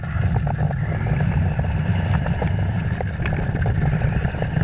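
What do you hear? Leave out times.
Remote-control John Deere model tractor running along a rough driveway: its small electric drive motor and gearbox give a steady whine while the wheels and body rattle over the gravel.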